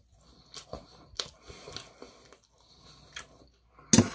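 A person chewing a mouthful of sweet and sour chicken, with faint irregular wet clicks and crunches. A louder sudden noise comes near the end.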